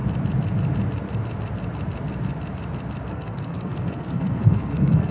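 New Jersey Transit Atlantic City Line train heard from on board: a steady low rumble.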